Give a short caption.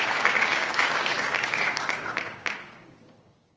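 Audience applause.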